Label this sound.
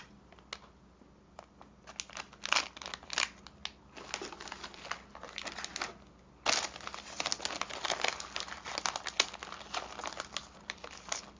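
snack wrapper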